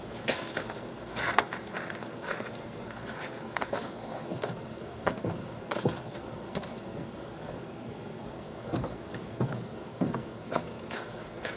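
Irregular soft clicks and scratches from a western fence lizard moving and feeding on termites on dry weathered wood, over a steady low hum.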